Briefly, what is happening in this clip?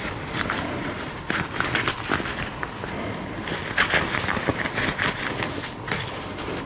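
Rubber-gloved hands working the piston assembly of an ATE brake master cylinder: irregular small metal clicks and taps from the piston, spring and seals over the crinkly rustle of the gloves rubbing on the parts.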